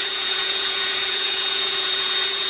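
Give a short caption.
Metal lathe running steadily while a boring bar cuts the bore of an aluminum spacer.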